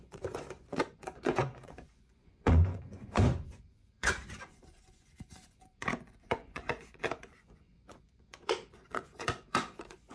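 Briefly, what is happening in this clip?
Irregular clicks, taps and knocks of objects being handled on a hard surface. They come in clusters.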